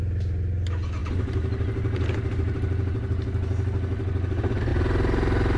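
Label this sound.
ATV engine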